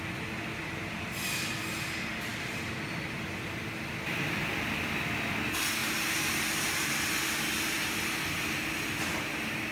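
Brenta log bandsaw line machinery running: a steady mechanical hum and rumble with a low drone. It gets louder and brighter about four and a half to five and a half seconds in.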